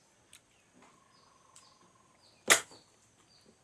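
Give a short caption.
Close-up eating sounds of a person eating rice and curry by hand.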